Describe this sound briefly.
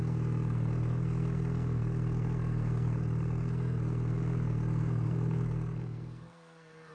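Snowmobile engine running at a steady speed.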